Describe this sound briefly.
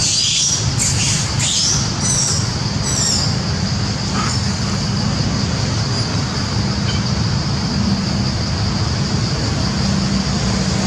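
Forest ambience: a steady high hiss with a low rumble underneath.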